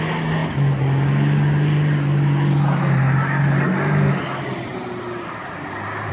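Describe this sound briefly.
Off-road 4x4 engines revving hard under load during a kinetic-rope recovery, dragging a stuck SUV out of a mud pool.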